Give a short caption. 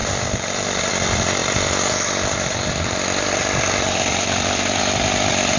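A live-diesel model locomotive's O.S. FS-26S model engine, running on diesel fuel, running steadily with the clutch engaged to drive the loco, with a steady high whine from its electric cooling fans.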